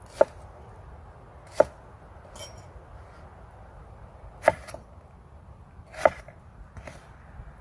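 A broad-bladed knife chopping through an onion onto a wooden cutting board: four sharp, separate chops a second or more apart, with a soft rustle of the pieces between the second and third.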